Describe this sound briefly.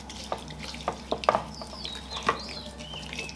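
Hands massaging marinade into raw whole chickens: irregular wet squelches, smacks and slaps of palms and fingers on slick chicken skin.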